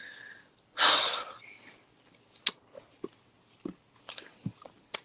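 Breath and mouth noises close to a phone's microphone: a short breathy burst about half a second in, then scattered small clicks.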